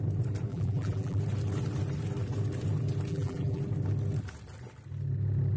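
Polytron twin-tub washing machine's wash tub running a load in soapy water: the motor hums steadily and the water churns. The hum drops away briefly about four seconds in, as the pulsator changes direction, then starts again.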